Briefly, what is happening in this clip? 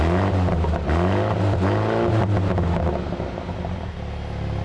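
BMW X2 M35i's turbocharged 2.0-litre four-cylinder engine heard at the exhaust tip: it holds steady revs.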